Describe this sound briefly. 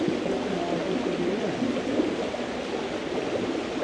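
Steady rushing of a flowing stream or river, unbroken and even.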